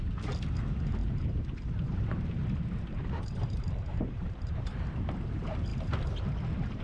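Wind buffeting the microphone on a boat at sea, a steady low rumble, with a few faint ticks and knocks.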